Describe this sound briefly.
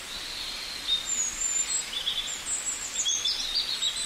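Small birds chirping and twittering: many short, high calls overlapping throughout, faint over a low background hiss.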